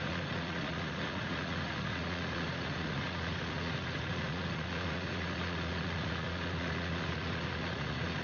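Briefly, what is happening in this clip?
A heavy engine idling steadily, a low, even hum with no revving.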